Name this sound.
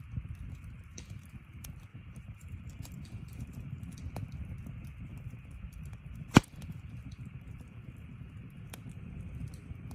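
campfire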